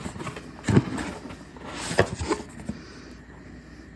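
Cardboard product box being opened by hand: a few soft knocks and a light rustle as the lid and flaps are lifted.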